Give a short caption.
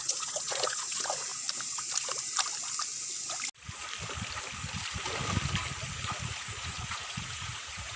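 Shallow rocky stream trickling, with many small splashes as hands work in the water.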